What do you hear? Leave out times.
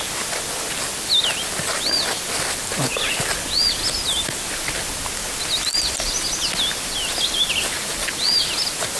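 Small birds chirping: short, high rising-and-falling notes repeated on and off over faint outdoor background noise.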